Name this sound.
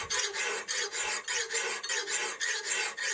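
file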